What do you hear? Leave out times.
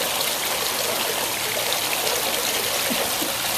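Steady rush of water falling from a pool's rock waterfall feature and splashing into the pool, an even hiss that does not change.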